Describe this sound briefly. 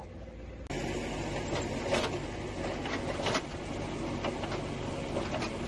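Farm tractor's diesel engine running steadily as its front-end loader lifts and dumps old hay bedding, with scattered clanks and knocks.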